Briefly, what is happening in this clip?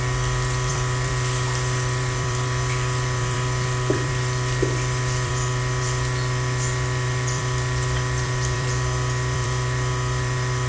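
Steady low electrical hum with several steady tones stacked above it, unchanging throughout.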